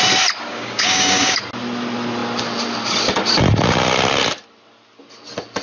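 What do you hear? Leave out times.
Cordless drill/driver driving wood screws into a pine tabletop, running in about a dozen short bursts with pauses between them, its motor whine wavering as each screw bites.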